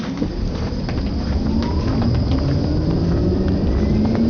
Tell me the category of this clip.
Soundscapes > Urban